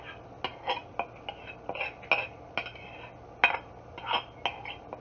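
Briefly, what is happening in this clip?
A metal spoon scraping and clinking against a china bowl as basmati rice is scraped out into a pot of water.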